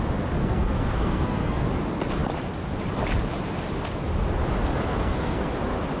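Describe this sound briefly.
Sea surf washing against a rocky shore, a continuous rush of water with wind buffeting the microphone.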